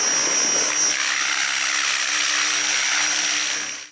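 Small remote-control helicopter's electric motor and rotor running steadily: a high whine over a rushing hiss, fading out near the end.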